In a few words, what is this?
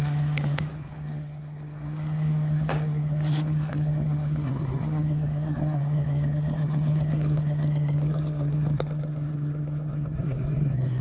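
truck engine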